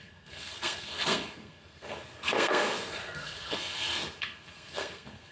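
Irregular knocks and scrapes of floor tiling work: a rubber mallet and hand tools against large porcelain floor tiles, with the loudest knock about two seconds in.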